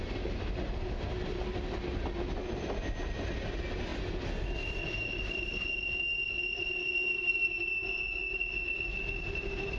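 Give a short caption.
Empty steel coal hopper cars rolling past close by on a curve.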